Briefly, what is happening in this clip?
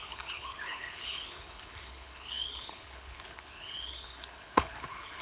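Several wild birds chirping and calling in short rising notes over a steady low background rumble.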